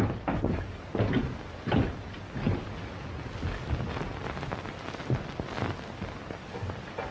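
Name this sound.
footsteps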